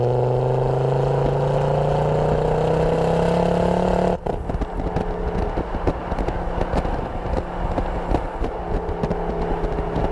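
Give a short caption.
Ford Focus RS Mk2's turbocharged 2.5-litre five-cylinder engine heard at the tailpipe of its Milltek exhaust while driving.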